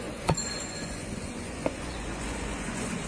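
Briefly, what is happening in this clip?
Heavy meat cleaver chopping beef on a round wooden chopping block.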